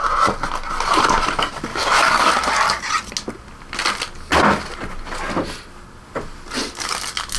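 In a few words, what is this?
card pack wrapper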